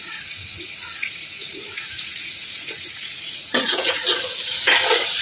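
Spice masala paste sizzling gently as it is fried down in a metal wok. Near the end a metal spatula scrapes and stirs it, with two sharp scrapes about a second apart.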